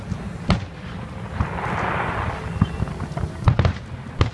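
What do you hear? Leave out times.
Aerial fireworks shells bursting, a long run of sharp bangs at irregular intervals, some coming in quick clusters, over a steady low rumble.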